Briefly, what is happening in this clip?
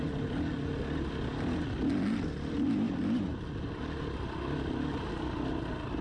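Racing vehicle engines running and revving, their pitch rising and falling.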